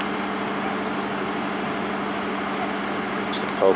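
A steady machine hum with one constant low tone, unchanging in level.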